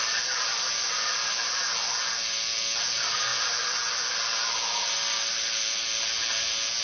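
Electric tattoo machine buzzing steadily as the needle goes into the skin of a forearm for the first lines of a tattoo.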